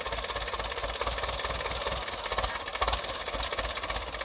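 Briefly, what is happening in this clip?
Small diesel engine of a tracked rice-hauling carrier running steadily with an even chug.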